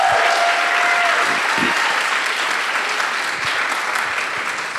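Audience applauding, loudest at the start and slowly dying away, with a brief steady tone over it in the first second and a half.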